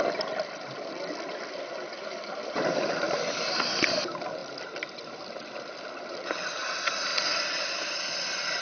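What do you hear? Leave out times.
Scuba diver breathing through a regulator underwater. Hissing breaths in alternate with gurgling rushes of exhaled bubbles.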